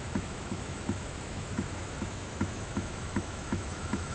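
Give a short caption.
Steady high-pitched insect chorus from the forest.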